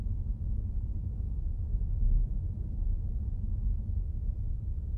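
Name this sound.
car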